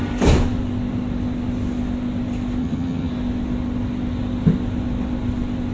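Steady hum inside a Doha Metro train car, with one low tone held throughout. A short knock comes just under half a second in, and a small click about halfway through.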